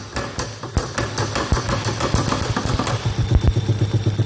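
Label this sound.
magneto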